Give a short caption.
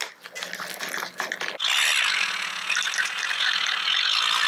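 Small wire whisk beating a wet, lumpy mixture in a small plastic bowl. A few separate clicks come first.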